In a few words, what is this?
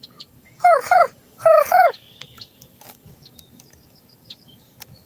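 crow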